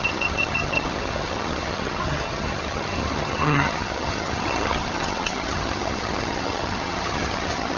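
Creek water running steadily over and under a log jam. Near the start there is a quick run of about seven short, high-pitched ticks, then a low thump about two and a half seconds in and a sharp click about five and a half seconds in.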